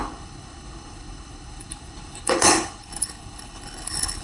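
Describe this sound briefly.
Glossy slime and soft modelling clay being stretched and pulled apart by hand, giving sticky tearing noises made of many small clicks.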